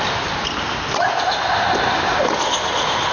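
Tennis balls struck with rackets on an indoor court: a couple of sharp hits about a second and a half apart, over a steady hum.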